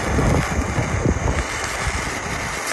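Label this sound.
firework rocket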